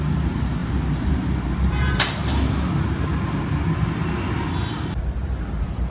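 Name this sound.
rumble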